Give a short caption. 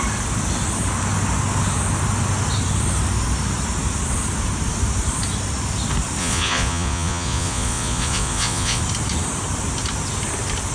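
A steel-frame folding bike being folded: a handful of short, sharp clicks and knocks spread out as the frame hinge's quick release and locking pin are worked.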